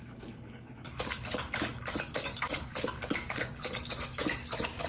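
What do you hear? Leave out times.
Golden retriever lapping water from a stainless steel bowl.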